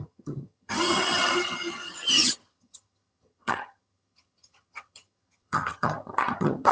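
SATA cordless screwdriver running for about a second and a half as it drives a screw into a solid-state relay's mounting, its whine rising just before it stops. A few clicks follow, then near the end a cluster of knocks and another short run of the screwdriver.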